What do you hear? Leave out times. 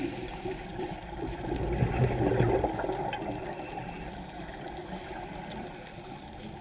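Scuba regulator exhalation bubbles heard underwater.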